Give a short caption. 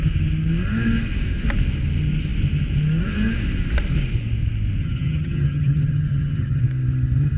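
Snowmobile engine running under way, revving up and easing off again and again, with steady cruising stretches between.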